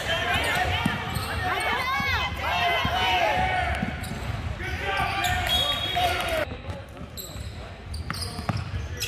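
Basketball game sounds in a reverberant gym: a ball dribbling on the hardwood floor, sneakers squeaking, and the voices of players and spectators. The sound thins out from about six seconds in.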